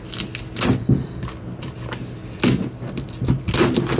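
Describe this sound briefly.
Plastic wrapping crinkling and being torn open by hand, amid scattered knocks and taps of an album being handled.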